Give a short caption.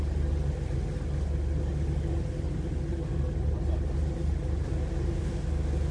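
Harbour ferry's engine running at cruising speed: a steady, deep drone with a constant hum.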